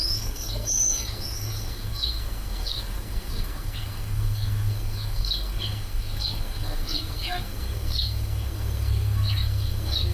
munshausen, church, bells
On the cementery the half past four church bells on a warm, windy summer day.
Munshausen, Kirche, Glocken
Auf dem Friedhof die Halb-Fünf-Uhr-Glocke an einem warmen windigen Sommertag.
Munshausen, tracteur, hirondelles
Le carillon de 16h30 entendu depuis le cimetière, un jour d’été chaud et venteux.
Project - Klangraum Our - topographic field recordings, sound objects and social ambiences
Munshausen, Luxembourg, 12 July, ~13:00